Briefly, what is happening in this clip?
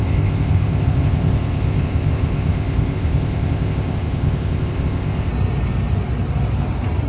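XCMG 210 excavator's diesel engine running steadily, heard from inside the cab while the arm and bucket are worked.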